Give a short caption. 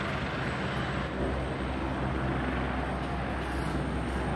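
Helicopter running on its pad before takeoff: a steady rotor and engine noise.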